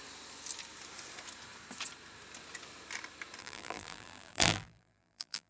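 Mercedes SLK230's driver's door being shut with one heavy thump about four seconds in. The steady outside background drops away sharply once the door closes, and two light clicks follow.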